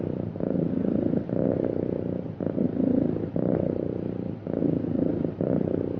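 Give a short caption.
Domestic cat purring steadily.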